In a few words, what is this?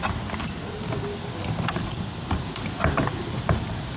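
hand tool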